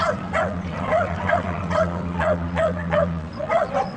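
A dog barking in a quick, steady series of short barks, about two to three a second.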